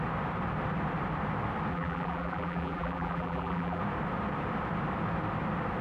DIA:, Beacon, NY, Verenigde Staten - Richard Serra installation
Sound of the airconditioning recorded from inside a Richard Serra installation. Zoom H4n Pro